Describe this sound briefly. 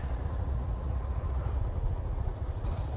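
Yamaha XTZ Crosser 150's single-cylinder engine running on a ride, with low wind buffeting on the microphone.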